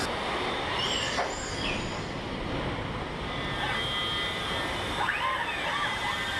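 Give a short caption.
Steady machinery din of a car body-shop assembly line.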